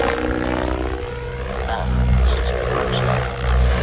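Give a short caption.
SAB Goblin Black Thunder, an electric 700-class RC helicopter, in flight: a steady motor and gear whine with rotor noise that swoops up and down in pitch as it passes.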